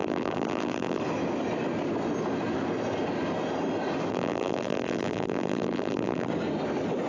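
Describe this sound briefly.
Double-stack intermodal freight train's container well cars rolling past: a loud, steady rumble and clatter of steel wheels on the rails.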